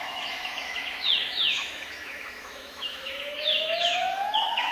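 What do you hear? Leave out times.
Zebra finches calling with repeated short, falling chirps, the courtship calls of a caged pair.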